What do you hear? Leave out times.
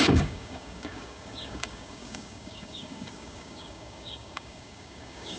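A truck-cab sun visor flipped up against the headliner.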